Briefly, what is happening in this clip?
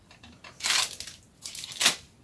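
Small paper cutouts rustling as they are sorted by hand, in short bursts.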